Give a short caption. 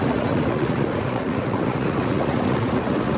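1985 Ford Mustang GT's 5.0-litre V8 running steadily at cruising speed, mixed with wind and tyre noise, heard from inside the convertible's cabin.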